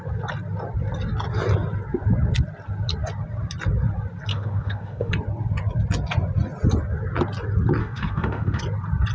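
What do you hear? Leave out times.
Close-up eating sounds as two people eat rice and mutton curry by hand from steel plates: chewing and lip smacking, with fingers mixing rice against the metal plates. The result is a run of small, irregular clicks and ticks over a steady low hum.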